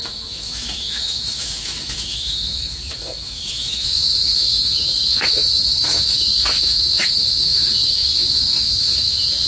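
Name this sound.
insects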